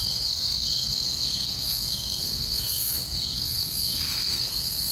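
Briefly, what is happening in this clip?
Crickets chirping in a steady, faint chorus, a high pulsing trill that does not stop.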